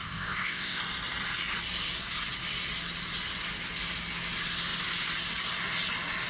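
A stream of water spraying steadily onto the fins of a refrigerated produce case's evaporator coil and splashing into the case pan: a continuous hiss and splatter as the coil is washed, with a steady low hum underneath.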